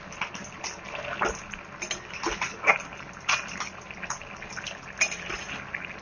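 Metal ladle scraping and clinking against a metal kadai while stirring wet, saucy greens and fried fish, in irregular strokes with a soft liquid squelch.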